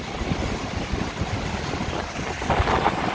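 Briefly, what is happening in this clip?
Surf breaking over a shallow rocky reef flat and washing around a concrete walkway, with strong wind buffeting the microphone.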